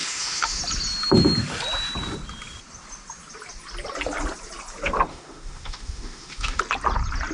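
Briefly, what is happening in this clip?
Canoe paddling on calm water: paddle strokes dipping and pulling through the water, with sharp wooden knocks of the paddle against the cedar-strip canoe.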